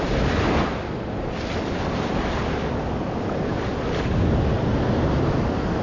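Ocean surf breaking and washing up the beach, a steady rush that swells near the start and again about four seconds in, with wind buffeting the microphone.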